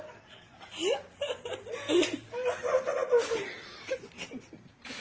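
Laughter and chuckling right after a pie has been pushed into a man's face.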